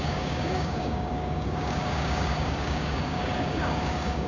Porto, Praça da Batalha - hollow building
construction works on one of the buildings at Praça da Batalha. only the front of the building is still standing. rest is an empty shell. the sounds of demolition echo around the whole district.
Porto, Portugal, 30 September 2013